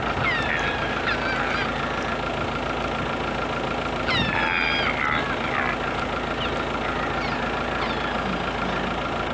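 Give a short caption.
Deer calling.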